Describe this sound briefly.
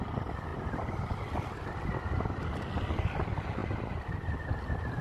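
A motor vehicle on the move: steady engine and road noise with wind on the microphone, and a high whine that drifts slightly up and down.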